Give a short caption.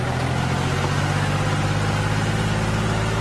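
John Deere tractor's diesel engine running steadily as the tractor drives through a muddy field track, its pitch rising and dropping a little with the load.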